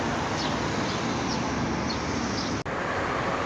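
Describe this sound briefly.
Steady outdoor city noise of road traffic and wind.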